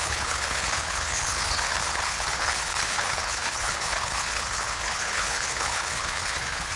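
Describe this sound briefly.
Steady outdoor ambience by a pond: an even hiss with a low rumble underneath.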